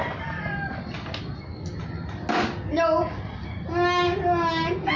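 A plastic water bottle tossed in a bottle flip lands on a tiled floor with one sharp clatter about halfway through. A rooster crows in the moments after.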